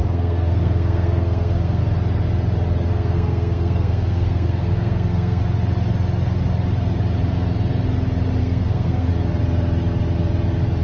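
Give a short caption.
Single-engine piston airplane's engine and propeller heard inside the cockpit, running steadily with a loud, even drone in flight after takeoff.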